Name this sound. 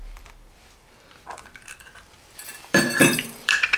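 measuring spoons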